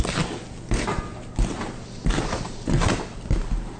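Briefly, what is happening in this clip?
Hands working damp peat moss and perlite seed-starting mix in a plastic tub, stirring and squeezing it.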